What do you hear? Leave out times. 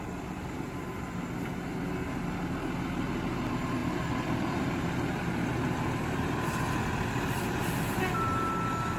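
Fire engine's diesel engine running as the truck backs up.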